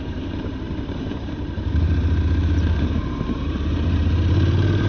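Honda NC750X parallel-twin motorcycle engine running under way, a steady low drone that gets louder about one and a half seconds in.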